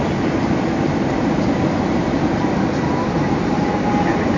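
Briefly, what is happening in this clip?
Boeing 767-300ER cabin noise during the climb after take-off: a steady roar of the engines and the air rushing past the fuselage, heard inside the cabin beside the wing.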